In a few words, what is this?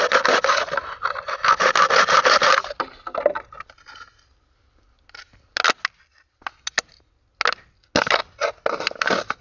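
knife cutting plastic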